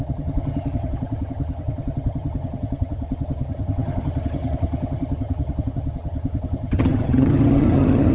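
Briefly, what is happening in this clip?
Motorcycle engine running with an even pulsing beat.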